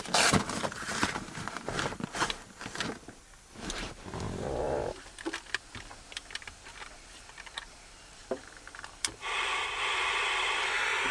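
Rustling and clicks of a nylon backpack and its buckles being handled, then a few small clicks as a pocket radio is worked. About nine and a half seconds in, the radio switches on with a steady hiss of static.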